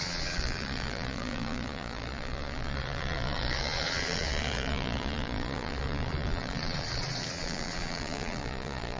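Vans driving slowly past close by: steady engine hum with tyre and road noise.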